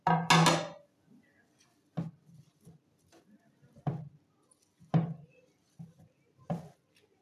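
Risen bread dough being punched down and kneaded by hand in a metal bowl on a wooden table: six dull thuds, the first and loudest about half a second in, the rest roughly every one to two seconds.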